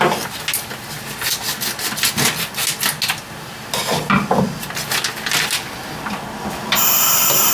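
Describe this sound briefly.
A frying pan knocked and clattered onto the metal grate of a gas hob.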